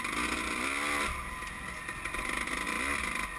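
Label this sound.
dirt bike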